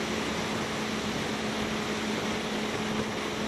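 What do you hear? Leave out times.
Yamaha R1 inline-four engine running at a steady cruising speed, its note holding one pitch, under a heavy rush of wind at speed on a bike-mounted camera with an open-backed housing.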